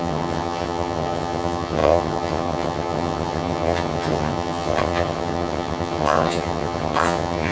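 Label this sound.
blender jar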